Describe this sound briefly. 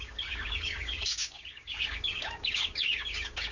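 Budgerigars chirping and chattering continuously in quick, high twittering calls.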